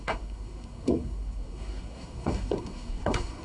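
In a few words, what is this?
footsteps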